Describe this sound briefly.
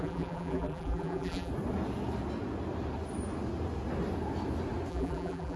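London Underground Central line tube train heard from inside the carriage, running with a steady low rumble and a constant whine.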